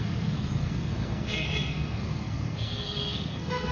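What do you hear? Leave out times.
Street traffic rumbling.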